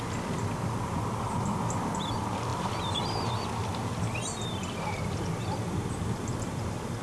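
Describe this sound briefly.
Birds calling across open water: a scatter of short high chirps.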